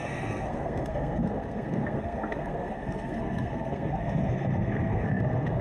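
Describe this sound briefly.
Scuba regulator breathing underwater.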